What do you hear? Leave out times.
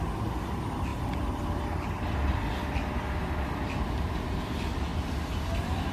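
Compressed-natural-gas city buses driving past at low speed.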